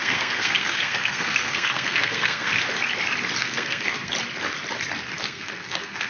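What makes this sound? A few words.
applause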